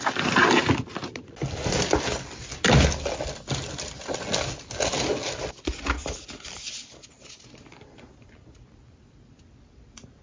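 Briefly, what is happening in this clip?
Plastic packaging crinkling and rustling as an item is pulled out of a plastic mailing bag, with a few sharper knocks.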